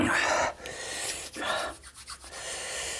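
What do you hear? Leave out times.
A man breathing hard through his open mouth: a run of sharp, hissing breaths and gasps, his reaction to the burn of eating very hot green chillies.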